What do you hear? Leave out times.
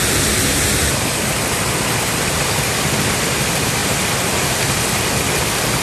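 Small waterfall spilling in several thin streams over a rock ledge into a shallow pool: a steady rush of falling and splashing water.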